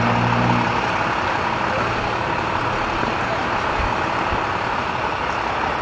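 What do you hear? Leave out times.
Outdoor city background noise: a steady hum of road traffic.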